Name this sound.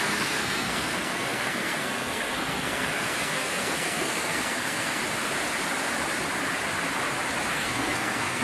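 waterfall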